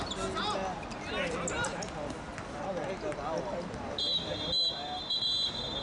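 Referee's whistle blown about three and a half seconds in, a shrill high tone in three short blasts. Players shout on the pitch throughout.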